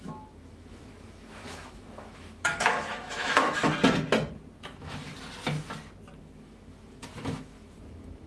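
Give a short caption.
Hamburg-steak meat mixture being tossed from palm to palm to knock the air out of the patty.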